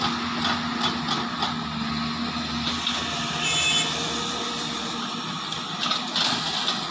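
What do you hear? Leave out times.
Large hydraulic excavators' diesel engines running steadily under load while digging and loading, with rock knocking and clattering as it is scooped and dumped.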